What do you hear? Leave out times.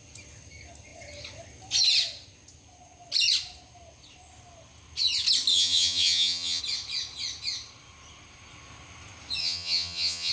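Rose-ringed parakeets calling.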